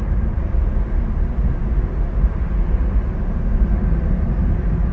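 Airbus A320-232 airliner's IAE V2500 turbofan engines running at low power while it taxis on the runway: a steady, distant low rumble with no rise in pitch.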